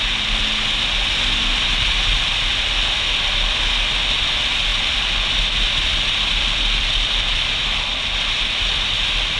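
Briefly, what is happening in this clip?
Steady rush of wind and road noise on a camera mounted on a moving motorcycle riding a wet road, with a low buffeting rumble underneath and the engine heard only faintly.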